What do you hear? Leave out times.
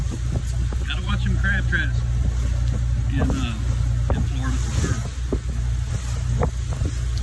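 Motor yacht's inboard engine running steadily at cruise, a continuous low drone, with wind on the microphone and scattered short knocks.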